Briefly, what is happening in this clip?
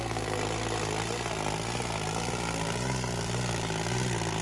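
New Holland 3630 tractor's three-cylinder diesel engine running hard under heavy load while pulling a disc harrow through ploughed soil. It is loud and steady, and its pitch wavers up and down as the load changes.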